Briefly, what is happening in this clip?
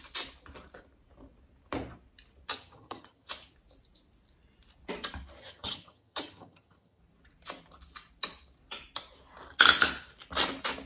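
Close-miked crunching of braised crab shell.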